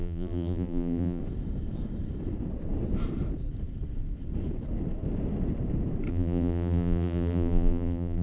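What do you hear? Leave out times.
Wind buffeting the camera microphone during a tandem paraglider flight: a loud, low rumble that swells and fades in gusts.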